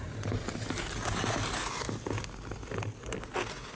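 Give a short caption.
Ice skate blades scraping and cutting across the clear black ice of a frozen lake, in irregular rasping strokes with crackles, over a steady low hum.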